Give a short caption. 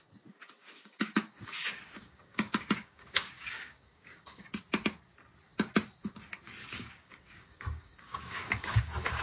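Handling noise: irregular clicks and taps with a few short rustles as a small plastic mini fan and its packaging are handled.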